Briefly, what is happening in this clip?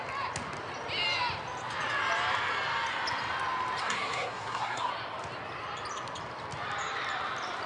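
Volleyball play in a large echoing hall: repeated sharp ball contacts and bounces on the court, with players and spectators calling out over a steady background hubbub.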